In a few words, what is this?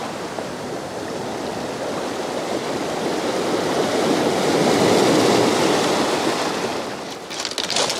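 waves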